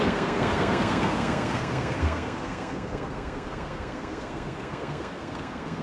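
Sea waves washing over rocks in a steady rush, with wind on the microphone.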